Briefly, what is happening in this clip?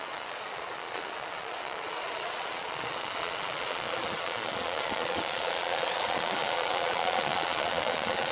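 A Yokosuka Line electric commuter train running along the tracks: a steady rumble with a hum that grows gradually louder as it approaches.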